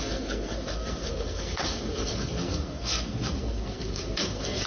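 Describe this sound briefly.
Leaves and branches of a tree rustling and crackling as they are handled and climbed through.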